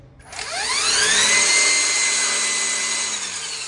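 Ridgid cordless brushless string trimmer's electric motor spinning up with a rising whine about half a second in, running steadily at a high whine, then winding down with a falling whine near the end as the trigger is let go.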